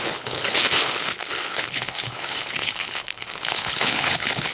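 Plastic mailer bag and wrapping crinkling and crackling as hands handle it, loudest about a second in.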